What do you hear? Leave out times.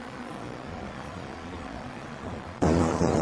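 Steady background hum of a hangar with a faint held tone.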